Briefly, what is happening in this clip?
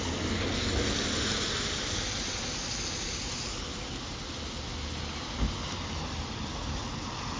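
Street traffic and vehicle engines on a wet road.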